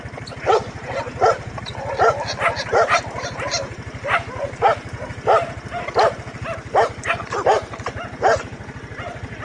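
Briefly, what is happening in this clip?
Dogs barking and yipping, short sharp barks coming in quick irregular runs again and again.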